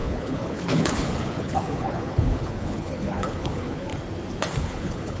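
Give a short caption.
Badminton rally.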